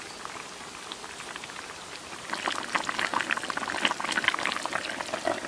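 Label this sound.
boiling stew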